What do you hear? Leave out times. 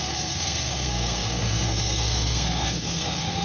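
Steam cleaner jetting steam with a steady hiss onto a carbon-caked intake manifold, blasting off the diesel soot sludge during an EGR cleaning.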